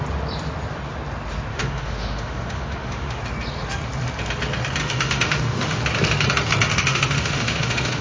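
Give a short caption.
Electric three-wheeled cargo bike rolling past on wet asphalt.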